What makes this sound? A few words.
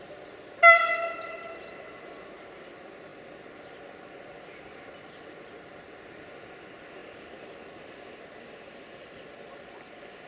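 train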